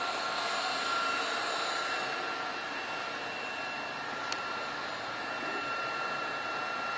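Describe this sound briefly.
Electric gear motors of a Paul O. Abbe industrial machine running with a steady whine.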